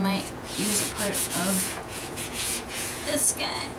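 Sheets of paper sliding and rustling against each other and the paper trimmer's bed as they are shifted into place, in a series of short scrapes with the loudest near the end. A few brief wordless vocal murmurs come in the first half.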